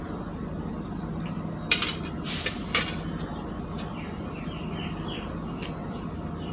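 A metal fork clinking and scraping against a stainless-steel plate, with a quick cluster of sharp clinks about one and a half to two and a half seconds in and a few lighter taps later.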